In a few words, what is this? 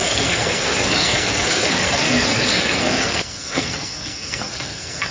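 rooster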